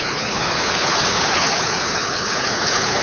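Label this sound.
noise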